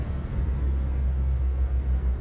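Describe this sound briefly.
Articulated city buses at a stop.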